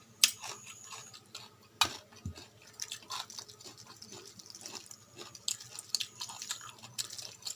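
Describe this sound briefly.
Cooked rice being mixed with curry gravy by hand on a steel plate: soft wet squishing and irregular small clicks.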